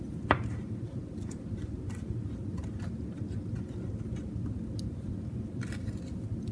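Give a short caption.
Wet, thick clay being stirred in a glass beaker: a run of short, scratchy scrapes.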